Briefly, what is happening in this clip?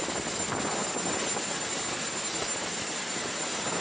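Steady aircraft-engine noise: an even hiss with a constant high whine.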